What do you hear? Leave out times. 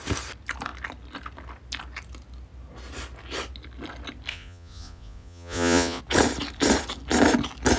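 Close-miked chewing and biting of marinated grilled beef short ribs (LA galbi): irregular wet smacks and crunches, with pauses between mouthfuls.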